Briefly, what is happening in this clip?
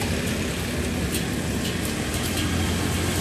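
Motorbike engines and road traffic rumbling steadily on a rain-wet street, swelling as motorbikes ride past.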